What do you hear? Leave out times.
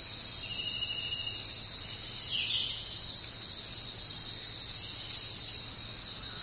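Steady, high-pitched chorus of insects, a continuous shrill drone that holds unchanged throughout.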